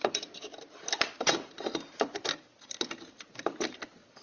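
Irregular small metallic clicks and rattles of a sheet-metal appliance junction box being handled as wires are fed through it.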